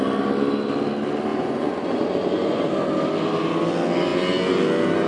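Several small two-stroke moped engines passing one after another, running steadily and overlapping, with one rising in pitch as it speeds up near the end.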